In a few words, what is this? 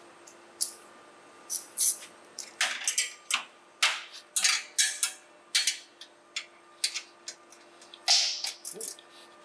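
hand tool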